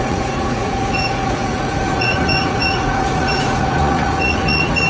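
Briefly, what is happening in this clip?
Touchscreen of a 980 nm diode laser machine beeping at each button press: short high beeps, some single and some in quick runs of three or four.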